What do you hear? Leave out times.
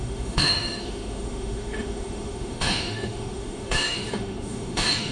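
A long steel bar or drift is struck down into a forklift wheel hub to knock out the old bearing cup.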